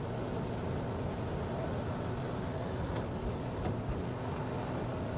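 Marinated pork sizzling in a hot pan: a loud, steady hiss of frying with a few small pops.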